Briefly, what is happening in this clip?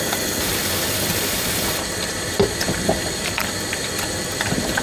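Stainless steel stockpot of water boiling on a gas hob: a steady bubbling hiss.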